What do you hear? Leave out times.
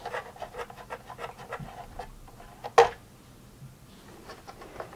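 Small clicks and scrapes of a Torx screwdriver turning out screws in the plastic front assembly of a Gtech AirRam vacuum.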